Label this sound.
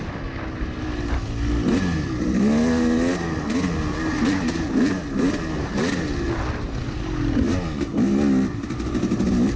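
dirt bike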